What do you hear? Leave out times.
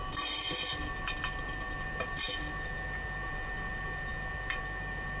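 Underwater sound of an underwater hockey game heard from below the surface.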